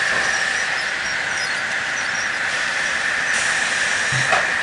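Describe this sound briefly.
Sawmill machinery running: a steady high-pitched whine over a hiss of mechanical noise, with a few scattered knocks.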